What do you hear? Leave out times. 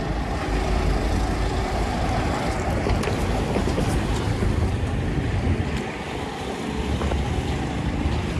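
City street traffic: motor vehicles running and passing on a wide road, a continuous low rumble that slowly grows louder.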